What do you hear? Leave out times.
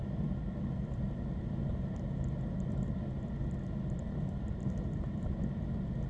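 John Deere lawn tractor's engine running at a steady pitch while the tractor pushes snow with a front push blade.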